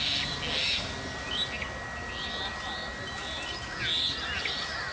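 Birds chirping in many short calls, the loudest near the start and about four seconds in, over a low steady rumble and a thin steady high tone.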